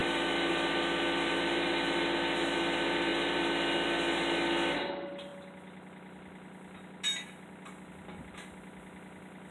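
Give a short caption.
A machine drones loudly and steadily.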